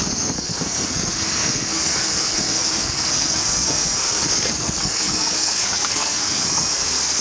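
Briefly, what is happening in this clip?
Wind buffeting the microphone outdoors, over a steady high-pitched hiss that holds throughout.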